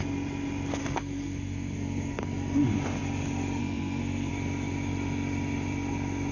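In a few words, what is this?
motor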